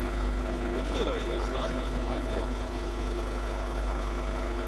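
Steady electrical mains hum with a stack of buzzing overtones through the PA sound system. A faint voice rises and falls briefly about a second in.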